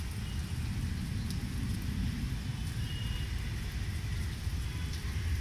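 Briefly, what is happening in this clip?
Steady rain falling on a garden, over a continuous low rumble, with scattered short high chirps.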